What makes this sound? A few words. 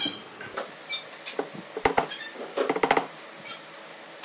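hand tools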